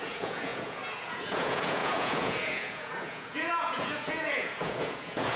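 Heavy thuds of wrestlers' bodies hitting the ring mat, one about one and a half seconds in and one near the end, over spectators yelling and shouting.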